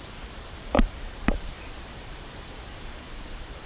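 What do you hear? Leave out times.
Sharp computer mouse clicks.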